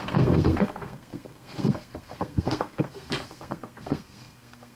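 A large paper gift bag being handled and rummaged through: a burst of paper rustling in the first second, then a few scattered light knocks and crinkles.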